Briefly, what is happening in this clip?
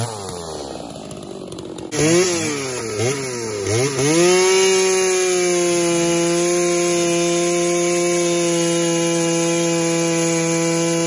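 Stihl two-stroke chainsaw bucking a log into rounds. The engine holds a steady high pitch under load while cutting.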